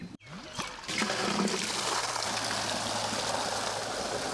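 Water pouring or running in a steady stream, starting about half a second in and stopping near the end.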